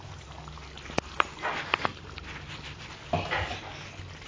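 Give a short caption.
Thick paneer curry gravy simmering in an iron kadai.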